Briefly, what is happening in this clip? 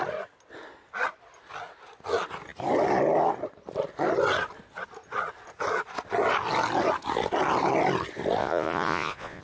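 A Rottweiler growling at a person's hand in rough play, in repeated loud bouts with short breaks.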